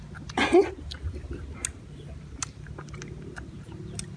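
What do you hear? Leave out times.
Baby macaque eating an ice-cream bar, with a run of small wet smacking and licking clicks.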